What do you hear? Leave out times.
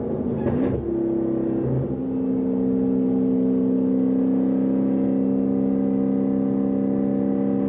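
Dodge Charger SRT Hellcat's supercharged 6.2-litre HEMI V8, heard from inside the cabin, running steadily at highway speed.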